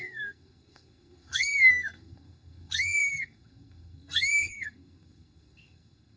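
A kitten mewing: four high, thin mews about a second and a half apart, each rising then falling in pitch, the first one fainter.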